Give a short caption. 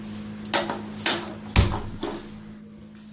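Gas stove being switched on.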